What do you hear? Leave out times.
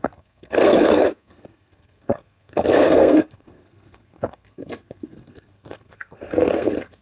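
Close-miked eating of chicken soto.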